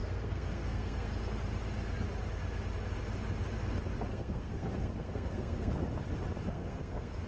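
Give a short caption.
A road vehicle driving on a hill road: a steady low engine and road rumble.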